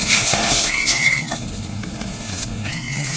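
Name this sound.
kitten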